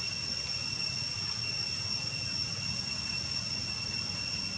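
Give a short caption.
A steady background drone: a constant high-pitched whine, with a fainter whine an octave above it, over even low noise. It holds unchanged throughout.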